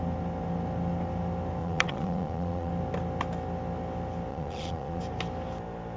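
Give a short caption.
Steady mechanical hum with a few sharp clicks.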